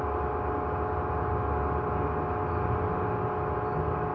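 Steady machine hum with several held tones over a low rumble, unchanging throughout.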